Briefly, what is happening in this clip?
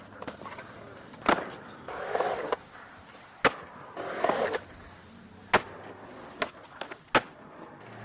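Skateboard on a concrete skatepark: wheels rolling, with many sharp cracks from tail pops and landings and a few longer scrapes of the board on ledges.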